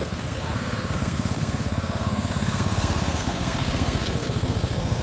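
A small engine running steadily, heard as a low, rapid, even throb, with a steady high hiss above it.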